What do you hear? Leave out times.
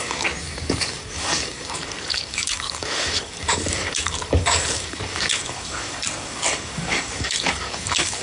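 Close-up eating sounds of people eating by hand: chewing and biting, with sharp crunches and clicks scattered irregularly throughout.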